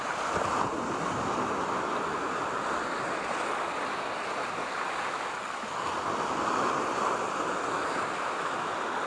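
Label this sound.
ocean waves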